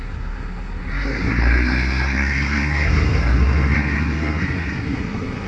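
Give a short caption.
A heavy dump truck drives past on the road.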